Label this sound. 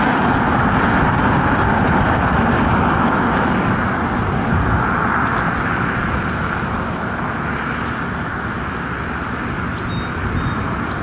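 airplane engine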